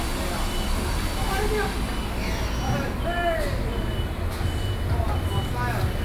Beitou - The corner
The corner of people are preparing food
Beitou District, Taipei City, Taiwan, October 2012